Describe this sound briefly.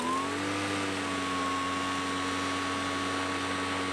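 Kobalt 40-volt brushless cordless electric lawn mower starting.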